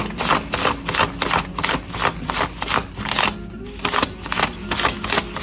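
Paper US dollar bills being counted by hand, each note flicked off the stack with a crisp snap, about three a second, with a short pause a little before three and a half seconds in.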